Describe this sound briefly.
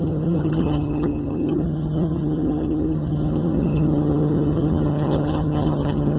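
Engine of the tractor pulling a bale wagon, running steadily as it drives across the field, its pitch rising and falling slightly.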